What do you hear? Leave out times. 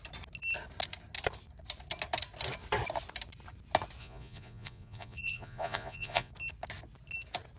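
Torque wrench ratcheting on the flywheel bolts.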